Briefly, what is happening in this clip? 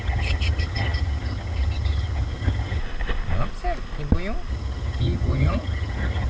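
Water splashing and sloshing.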